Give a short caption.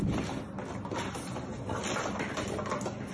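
Puppies moving about in a wire playpen: scattered clicks, rattles and light scrabbling on the pen floor, with a handful of sharper knocks against the pen.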